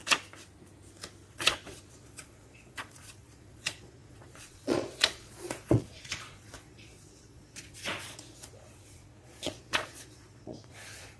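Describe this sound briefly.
Pages of a small paperback puzzle book being leafed through by hand: an irregular run of short, papery rustles and flicks.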